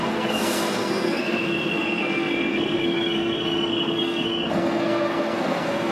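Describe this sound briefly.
Metro train running through an underground station with a steady rumble and motor hum.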